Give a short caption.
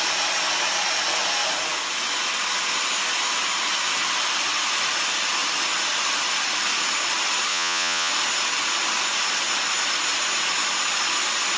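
KRAIS PanelMill-PF portable tube milling machine running steadily with a high whine as its three-insert carbide head cuts Inconel cladding off a 2.5-inch tube.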